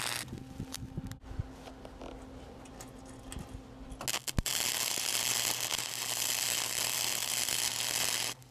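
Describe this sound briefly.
Flux-core wire-feed welder arcing on mild steel.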